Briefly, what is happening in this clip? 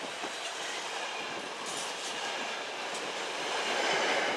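Intermodal container flat wagons of a freight train rolling past at speed. The steady rush of wheels on rail is broken by repeated clicks and clacks as the wheels pass over the track.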